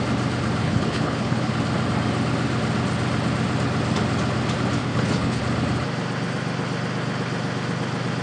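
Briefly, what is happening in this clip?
Steady hum of an idling engine.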